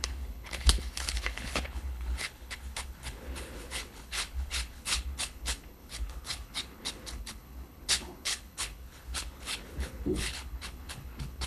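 Fingers tapping and flicking the back of a Bible page to knock off loose embossing powder: a run of light, crisp paper taps that comes quicker and denser near the end.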